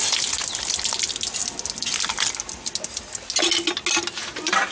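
Water splashing and dripping as raw duck meat pieces are rinsed by hand in a perforated steel colander, the water running through the holes. Irregular small splashes, with a louder flurry of splashing about three and a half seconds in.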